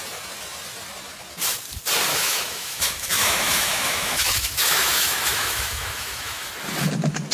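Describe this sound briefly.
Dry autumn leaves rustling and crunching as a dog leaps into and burrows through a big leaf pile, in loud uneven bursts. The sound changes abruptly several times as one short clip cuts to the next.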